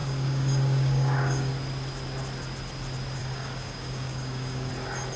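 Steady low hum with a faint, thin high-pitched whine above it.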